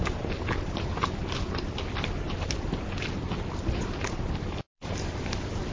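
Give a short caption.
A person chewing a chunk of fried chicken breast: faint, irregular crunching and mouth clicks.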